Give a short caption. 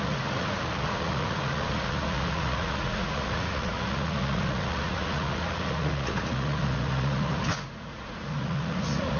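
A passenger ferry's engines running with a steady low drone, heard on board, under a constant wash of wind and water noise.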